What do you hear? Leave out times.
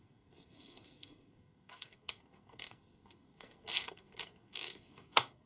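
Small ratchet wrench clicking in short, irregular bursts as it works a screw on a string trimmer's guard clamp, with a few lighter metal taps.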